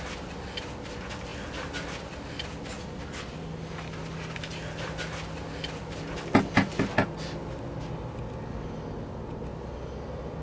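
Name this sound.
knock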